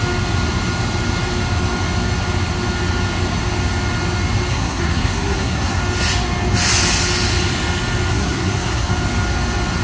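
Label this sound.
rail grinder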